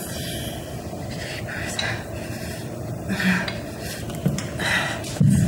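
Scattered rustling and small knocks from a performer pulling on socks and handling shoes on a stage floor, with one heavy thump about five and a half seconds in.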